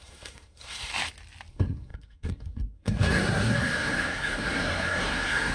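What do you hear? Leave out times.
Corded jigsaw cutting into a door. A few knocks and handling sounds come first.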